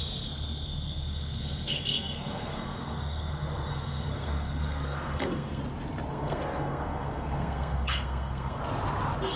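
Steady low mechanical hum, like an idling engine or pump motor, with a faint high steady tone in the first half and a couple of sharp clicks later on.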